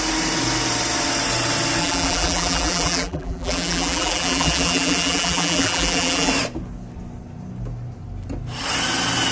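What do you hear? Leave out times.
WAP K21 21 V cordless drill/driver running a 10 mm bit into a 2 mm iron plate held in a vise, with a steady whine. It runs in four stretches.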